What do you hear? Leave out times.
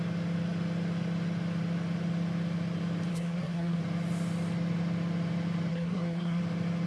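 Microwave oven running with a steady low hum.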